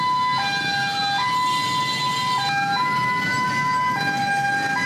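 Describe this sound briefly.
Vehicle sirens.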